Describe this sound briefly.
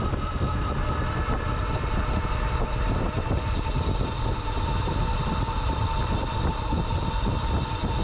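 RadRunner e-bike's geared rear hub motor whining steadily under way.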